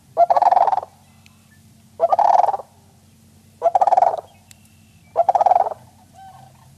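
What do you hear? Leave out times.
A farmyard fowl calling.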